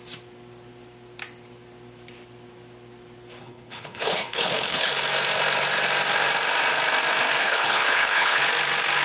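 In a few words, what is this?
cordless drill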